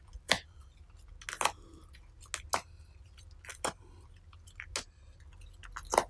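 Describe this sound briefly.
Foamed clear slime being squished and stretched.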